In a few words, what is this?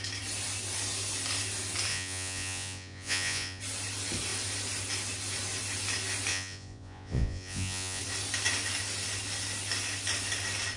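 spray can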